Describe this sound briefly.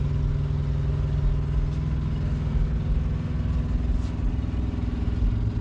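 An engine idling steadily, with voices in the background.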